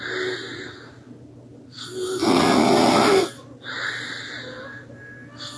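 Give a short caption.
A young woman snoring in her sleep.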